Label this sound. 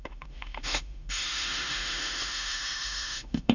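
electric screwdriver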